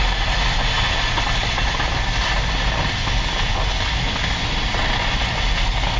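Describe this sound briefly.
Oxyacetylene cutting torch hissing steadily over a low rumble.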